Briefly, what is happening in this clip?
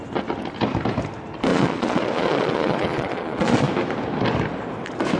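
Aerial firework shells bursting in quick succession.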